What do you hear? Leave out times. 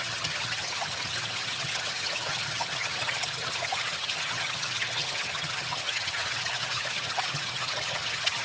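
Small running stream of clear spring water trickling and flowing steadily.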